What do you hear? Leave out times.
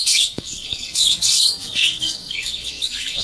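Small parrots chirping: many short, high chirps in quick clusters, with brief pauses between.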